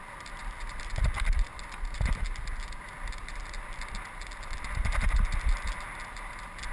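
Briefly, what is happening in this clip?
Skates scraping and gliding over snow-covered natural lake ice, with wind rumbling on the microphone and scattered short knocks, likely pole plants.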